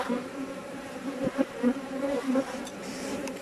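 Honeybees humming in an opened hive, a steady low drone from the colony on the exposed frames. Two quick taps come a little before the middle.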